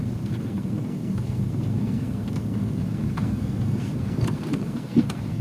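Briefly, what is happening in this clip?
Engine and tyre noise of a vehicle driving slowly on a dirt road, heard from inside the cab as a steady low drone.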